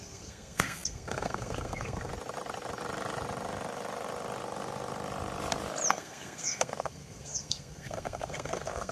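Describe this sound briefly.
Birds chirping: short, high chirps scattered through.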